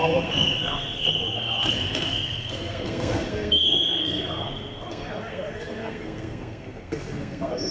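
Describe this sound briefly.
Dodgeballs thrown, bouncing and smacking on a hardwood gym floor in an echoing hall, many scattered thuds, under players' voices and shouts. Several short high squeaks come through.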